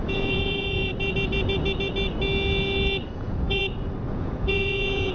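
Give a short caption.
A vehicle horn honking again and again on one steady pitch, in long blasts mixed with short quick taps, over the constant low rumble of wind and engine noise on a moving motorcycle.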